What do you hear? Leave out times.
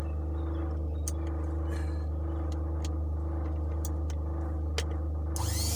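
Steady low hum with a few light clicks.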